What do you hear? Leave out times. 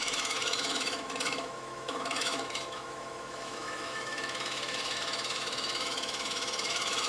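Bowl gouge cutting a spinning monkeypod bowl blank on a wood lathe, a hiss that comes and goes as the tool is worked across the wood, over the steady hum of the lathe.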